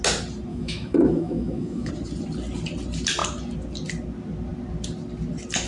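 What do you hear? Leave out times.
A small hand-sanitizer bottle being handled.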